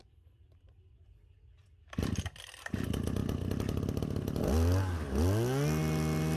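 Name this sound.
two-stroke engine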